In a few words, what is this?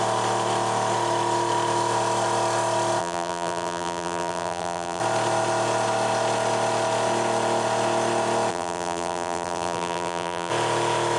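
electric motor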